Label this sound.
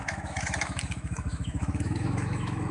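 motorcycle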